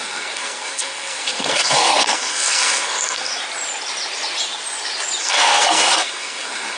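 A hand rubbing and raking a dry crumb mixture in a glass baking dish, giving two loud scratchy rustles, about two seconds in and again near the end, over faint bird chirps.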